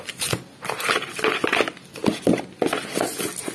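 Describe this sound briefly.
A deck of oracle cards shuffled by hand: irregular papery snaps and clicks as the cards slap and slide against each other.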